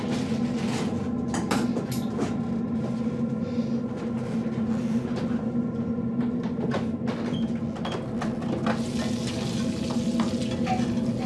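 Light clinks and knocks of small household objects being handled, over a steady droning tone.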